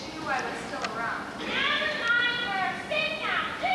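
High-pitched young voices talking on stage, with strongly rising and falling pitch.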